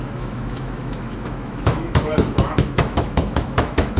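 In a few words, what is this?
spatula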